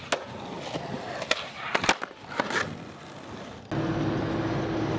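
Skateboard wheels rolling on concrete, with several sharp clacks of the board. About four seconds in, the sound cuts abruptly to the steady hum and road noise of a car heard from inside the cabin.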